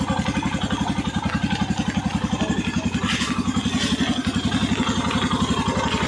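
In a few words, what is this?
motorcycle engine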